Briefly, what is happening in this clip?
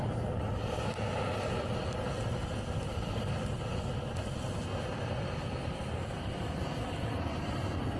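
Handheld long-nozzle gas torch burning with a steady, even rush of flame as it sears a whole rockfish on a grill.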